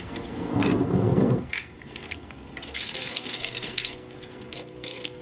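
Loose coins clinking and rattling as they are sorted by hand and dropped, a run of sharp metallic clicks and jingles while pennies are picked out of the pile.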